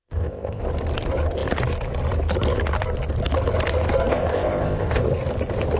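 Riding a fat bike over a rough grassy track with the camera's own microphone recording: heavy wind rumble on the mic, a steady hum, and scattered rattles and knocks as the bike goes over bumps.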